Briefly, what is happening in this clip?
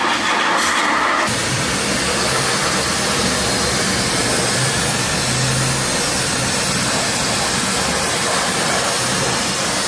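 Pet blower (grooming dryer) blowing air through its hose and nozzle onto a wet cat's fur after a bath.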